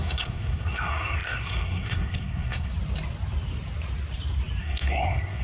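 Sharp metallic clicks from a small folding knife being handled and its blade opened, with one loud snap about four and a half seconds in and a lighter one about a second in. Light rustling of leafy plants.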